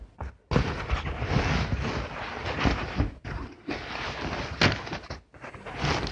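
Close rustling and handling noise from a heavy cotton gi and its plastic packaging being moved around, with a couple of sharp clicks just before it starts.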